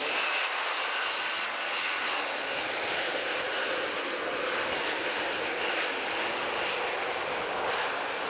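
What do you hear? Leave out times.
Airbus A400M's four TP400-D6 turboprop engines running steadily, their eight-blade propellers turning, as the aircraft moves along the runway.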